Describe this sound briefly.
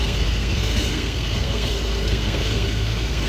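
Steady, loud mechanical din of factory machinery running, with a deep rumble and a constant hiss. It is broken by a few short, light metallic clicks as steel pliers are handled on the anvil block.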